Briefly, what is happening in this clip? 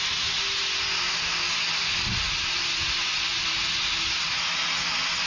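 Electric angle grinder starting and running steadily, its abrasive disc grinding the steel end of a RIDGID FlexShaft drain-cleaning cable.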